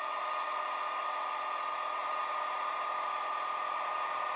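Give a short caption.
Class 86 electric locomotive sound from a Coastal DCC sound project on an ESU LokSound 5 decoder, played through the speaker of a Heljan OO-gauge Class 86 model running on the layout: a steady whirring drone with one strong high whine over a hiss.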